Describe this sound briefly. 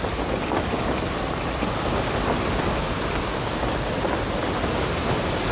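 Storm noise: steady heavy rain with wind rumbling underneath, and scattered sharp ticks of drops throughout.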